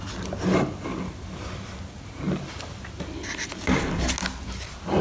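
Hands handling an iPhone box's white cardboard tray and paper insert: soft rustling and rubbing, then two sharp taps about three and a half seconds in, half a second apart, and a brief scrape near the end.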